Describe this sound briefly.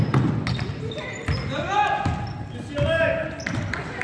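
Basketball dribbling on a hardwood gym floor, with the voices of players, coaches and spectators throughout, all echoing in the large gym.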